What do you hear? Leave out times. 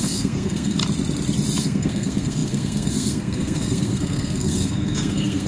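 A steady low mechanical hum, like a small engine running, with faint chewing clicks over it now and then.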